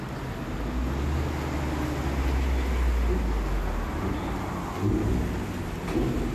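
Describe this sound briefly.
Road traffic on the road below: engines hum and swell as vehicles pass and fade.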